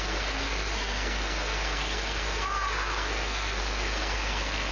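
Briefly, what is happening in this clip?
Steady outdoor background hiss with faint bird calls.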